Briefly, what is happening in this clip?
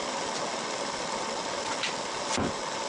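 A turning gouge cutting into a spinning wood blank on a lathe, a steady loud hiss of shavings being peeled off.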